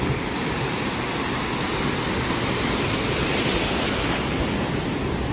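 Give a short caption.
Pacific surf breaking and washing over the shallows, a steady rush of waves.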